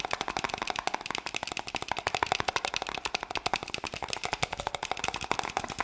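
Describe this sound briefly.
Rapid fingertip tapping on a jar with a black lid, held right against the microphone.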